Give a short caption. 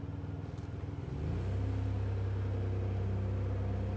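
Vehicle engine running, heard from inside the cabin while driving.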